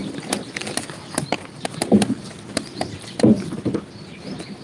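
A puppy moving about on a woven mat right by the phone: irregular soft clicks, scuffs and thumps, with one louder knock about three and a half seconds in.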